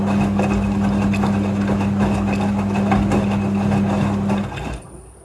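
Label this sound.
washing machine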